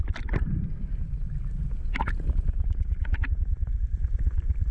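Rapid low thumping and thrumming underwater from a speared yellowfin tuna struggling and beating its tail, with a few sharp clicks. The vibration of a struggling, wounded fish draws sharks in.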